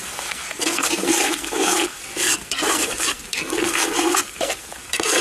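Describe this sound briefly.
Metal ladle scraping and stirring onions frying in a metal pot, in quick runs of strokes over a steady sizzle.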